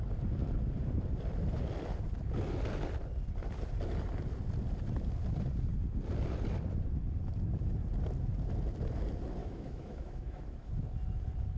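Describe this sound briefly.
Wind buffeting the microphone of a GoPro on a skier moving fast downhill, heard as a heavy, steady low rumble.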